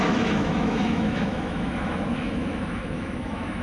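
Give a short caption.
Jet airliner passing close by, its engine noise building up.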